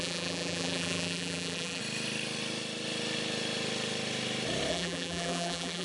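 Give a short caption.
Small four-stroke petrol leaf blower engine running on its first start, mostly idling steadily.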